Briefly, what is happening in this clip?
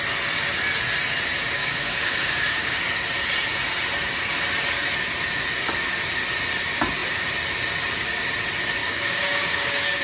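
Vertical band saw running and cutting through a wooden cricket bat blank: a steady hissing noise that swells a little at times, with a few faint clicks.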